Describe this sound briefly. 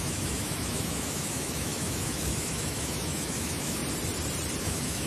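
Waterfall pouring down a rock face into a pool: a steady, unchanging rush of falling water.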